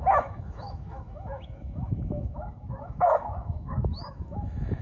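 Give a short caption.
Working yard dog barking at a small mob of sheep.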